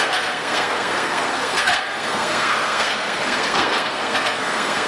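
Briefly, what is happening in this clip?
Sawmill machinery running: a steady mechanical din with frequent knocks and clatter of wood.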